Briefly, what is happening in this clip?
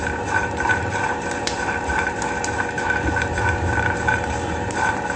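Peanuts and cumin seeds being stirred with a silicone spatula as they dry-roast in a non-stick frying pan, with light scattered rattles and scrapes over a steady background hum.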